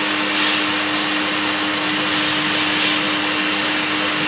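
Electric pet hair dryer (blower) running steadily, an even rushing hiss of air over a low motor hum, drying a freshly bathed kitten's wet fur.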